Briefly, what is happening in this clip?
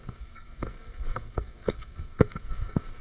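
Mountain bike clattering down a rocky trail: dense, irregular knocks and rattles as the wheels, chain and frame jolt over loose stones, over a steady low rumble of tyres on the ground.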